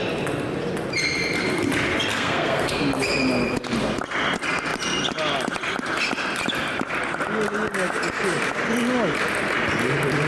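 Table tennis rally: the ball clicking quickly back and forth off the paddles and the table, densest from about three to eight seconds in, over background voices.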